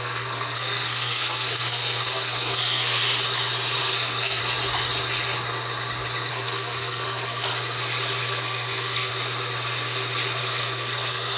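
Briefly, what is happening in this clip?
Wood lathe running with a steady motor hum while sandpaper is held against the small spinning wooden workpiece, giving a hissing rasp.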